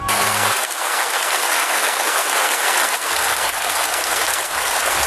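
Heavy rain falling on a wet street, a steady dense hiss of drops.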